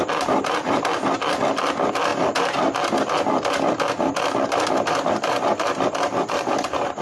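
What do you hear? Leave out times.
Yellow-handled hand saw cutting through the blue plastic sheet of a flattened drum, in rapid, even back-and-forth strokes.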